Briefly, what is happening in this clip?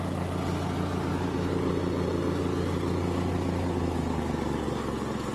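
Plate compactor's small single-cylinder four-stroke petrol engine, a Honda GX160 copy, running steadily with its oil-level sensor connected and not cutting out, a sign the sensor is working.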